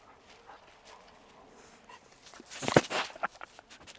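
A dog's nose and mouth on the camera: a short run of snuffling, licking and bumping noises right at the microphone about three seconds in, loud against the quiet pasture.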